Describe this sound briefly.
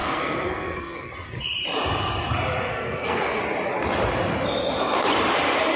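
Badminton rally in a large echoing sports hall: rackets repeatedly striking the shuttlecock, with shoes squeaking on the court mat and players' voices calling out.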